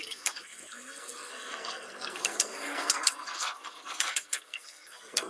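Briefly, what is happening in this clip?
Irregular sharp clicks and light taps over a faint steady hiss.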